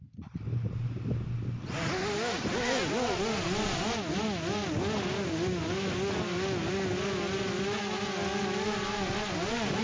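Motors and propellers of a DJI Mavic Mini converted to an FPV racing quad (stock motors, folding blades held rigid by prop locks) spooling up about one and a half seconds in. After that comes a steady multi-rotor buzz whose pitch keeps wobbling up and down as the quad lifts off and holds a hover.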